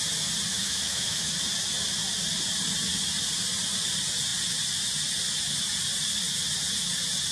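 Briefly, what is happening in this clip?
Steady, high-pitched insect chorus, a continuous shrill drone that holds level without a break.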